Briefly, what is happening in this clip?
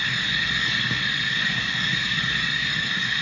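Steady background hiss with two constant high-pitched whining tones and a low rumble beneath, unchanging throughout.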